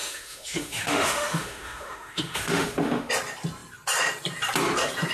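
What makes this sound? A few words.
water bottle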